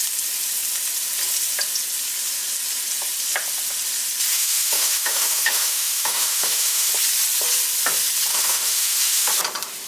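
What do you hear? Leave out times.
Food frying in hot oil in a wok, with a steady sizzle, while a wooden spatula stirs it and scrapes and taps against the pan.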